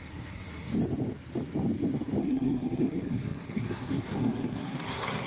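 Crawler rice combine harvester running as it cuts toward and up close, its engine rumbling together with the clatter of its cutting and threshing gear. It grows louder and more rattly from about three seconds in.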